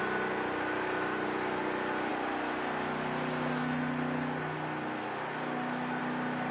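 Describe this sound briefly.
Engine-driven generator running steadily: a continuous mechanical hum with several held low tones.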